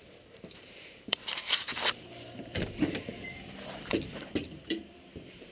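Light clicks and rattles, then footsteps thudding at a walking pace, about two a second.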